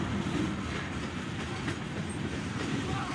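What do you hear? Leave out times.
Manifest freight train's tank cars, covered hoppers and boxcars rolling past close by: a steady clatter of steel wheels clicking over rail joints.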